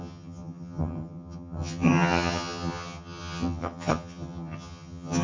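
Hands working a washing machine's wiring harness and plastic connectors loose, with rustling and a few clicks. A longer rustle comes about one and a half seconds in.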